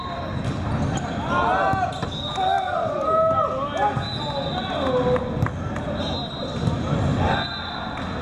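Indoor volleyball rally: players shouting calls, with a few sharp smacks of the ball being hit or landing, the loudest about five and a half seconds in as the point ends.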